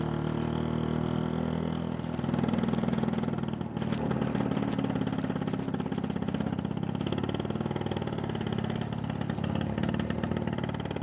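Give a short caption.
Vespa PTS scooter's two-stroke single-cylinder engine running under way, its pitch repeatedly climbing and falling with the throttle.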